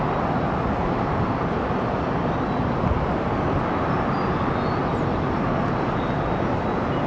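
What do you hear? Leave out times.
Boeing 757 jet engines running at taxi idle, a steady rushing roar.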